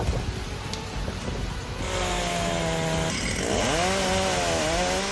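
Chainsaw cutting through a fallen tree, its engine running hard; partway through its pitch dips and climbs again as the chain bites into the wood, and it cuts off suddenly at the end. Before it starts, about two seconds of rushing noise.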